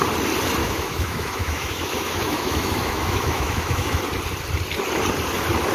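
Small waves breaking and washing up the shore, with wind buffeting the microphone in gusts.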